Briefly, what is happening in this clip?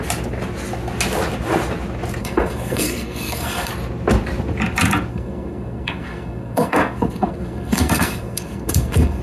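Irregular metallic clicks and knocks as a lock cylinder is handled, loosened from a small bench vise and taken out of it, with a few sharper knocks among them.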